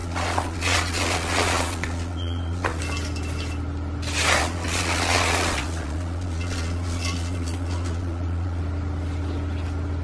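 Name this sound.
potting mix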